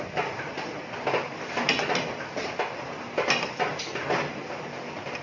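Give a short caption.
Dark oyster-sauce braising liquid boiling hard in a frying pan around a whole chicken: a steady bubbling hiss with irregular crackling pops, while a spoon stirs it and ladles it over the chicken. The sauce is being boiled down and is thickening.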